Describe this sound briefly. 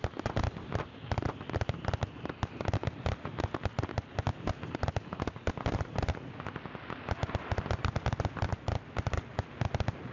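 Fireworks display: a dense, unbroken barrage of aerial shell bursts and crackling.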